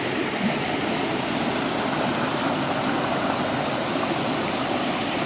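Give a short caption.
Mountain stream flowing over rocks: a steady rush of water.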